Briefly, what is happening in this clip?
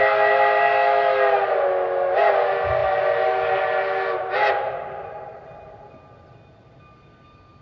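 Steam locomotive chime whistle, most likely K36 No. 484's, sounding one long blast of several notes together.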